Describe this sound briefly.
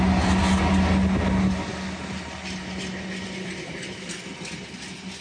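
Freightliner Class 66 diesel-electric locomotive drawing near and passing close by.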